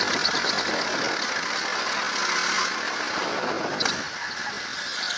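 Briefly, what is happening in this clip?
Go-kart engine running at speed while the kart's tyres squeal in short bursts through the corners of a smooth indoor concrete track, heard from a helmet camera.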